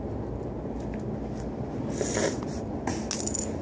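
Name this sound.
Lego bricks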